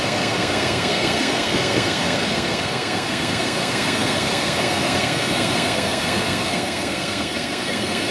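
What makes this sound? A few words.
waterfall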